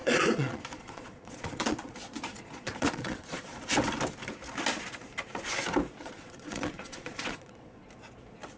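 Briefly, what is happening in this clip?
Plastic wrapping crinkling and tearing as a boxed item is unwrapped, with scattered rustles and taps of cardboard packaging.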